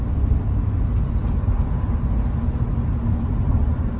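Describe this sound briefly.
Steady low rumble of a car's engine and tyres on asphalt, heard from inside the cabin.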